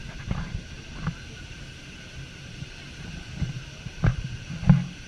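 The Norrköping-class fast attack craft's gas turbines running with a steady hissing whine while under way. Over it come several short dull thumps, the loudest near the end.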